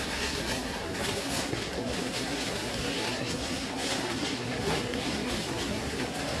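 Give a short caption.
Metal shopping cart rolling across a hard store floor, its wheels and wire basket rattling steadily.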